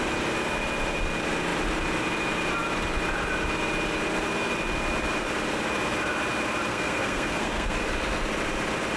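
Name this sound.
train compressor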